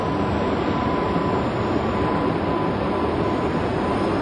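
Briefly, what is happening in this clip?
Steady mechanical rumble and hiss with a thin steady whine.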